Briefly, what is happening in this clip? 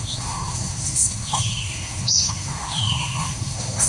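Forest ambience.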